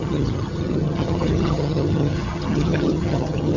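Water sloshing around a person's legs as he wades step by step through a shallow concrete water-treading (Kneipp) basin, with the basin's inflow spout pouring and trickling into it. A steady low rumble runs underneath.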